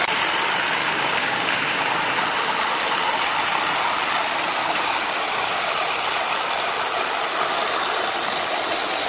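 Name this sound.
jigsaw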